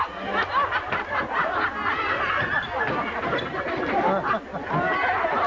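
Audience laughing and chattering, many voices at once.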